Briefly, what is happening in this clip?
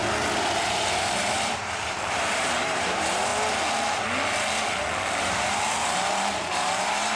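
Several demolition derby trucks' engines revving up and down together, with the occasional bang of a collision.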